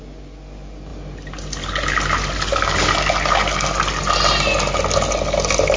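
Water poured from a stainless steel electric kettle into a stainless steel pot, a steady splashing stream that starts about one and a half seconds in.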